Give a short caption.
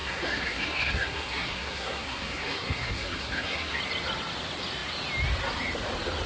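Outdoor street ambience: small birds chirp now and then over a steady background hiss, with a few low thuds.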